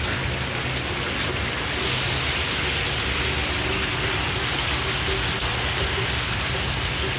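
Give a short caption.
Steady rain falling, with a few single drips ticking close by.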